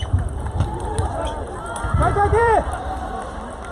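Sports hall din: voices and low thumps from play at the tables, with one loud short squeal that rises and falls in pitch a little over two seconds in.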